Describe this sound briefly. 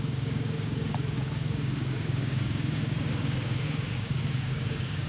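An engine running steadily, a low even rumble.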